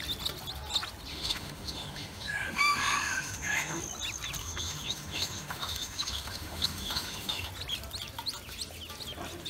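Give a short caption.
A brood of ducklings peeping continuously in short, high chirps.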